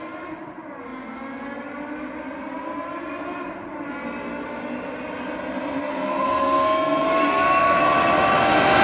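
Straight-piped BMW E60 M5's 5.0-litre V10 approaching under acceleration, its exhaust note rising steadily in pitch and growing much louder as the car nears, with a brief dip about three and a half seconds in.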